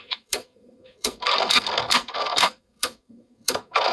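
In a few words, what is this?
magnetic balls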